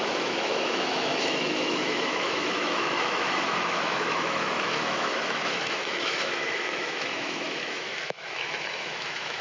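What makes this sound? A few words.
rain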